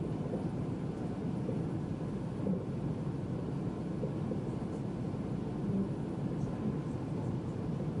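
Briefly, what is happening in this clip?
Steady running rumble of a Nagano Shinkansen train, heard from inside the passenger cabin: wheel and track noise at a constant pace.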